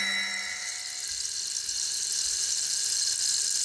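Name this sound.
sound ident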